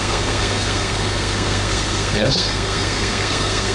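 Steady low electrical hum and hiss under quiet room tone, with a brief voice sound about two and a half seconds in.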